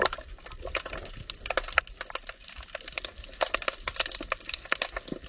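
Underwater ambience picked up by a submerged camera in a river: a dense scatter of irregular sharp clicks and crackles over a faint hiss.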